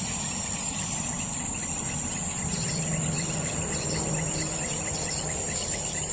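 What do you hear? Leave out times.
Steady high-pitched chorus of chirring insects, unbroken throughout.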